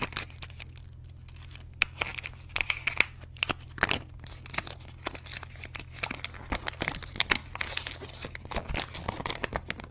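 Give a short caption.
Kinder Joy egg's foil seal being peeled and its plastic capsule handled: crinkling, crackling and tearing.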